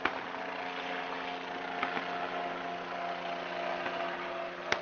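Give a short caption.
Distant aerial fireworks bursting.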